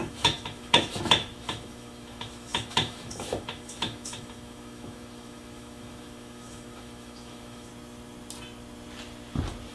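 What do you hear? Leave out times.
Scattered taps and clinks of a bowl and utensils over a steady hum as herring are dredged in ground oats.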